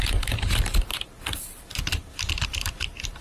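Typing on a computer keyboard: irregular runs of keystroke clicks, with a brief pause a little before halfway.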